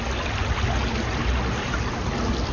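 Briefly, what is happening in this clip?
Small woodland stream running steadily over stones and fallen branches, a continuous rushing.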